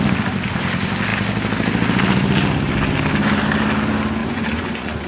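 An engine running steadily, a low hum that eases off slightly near the end.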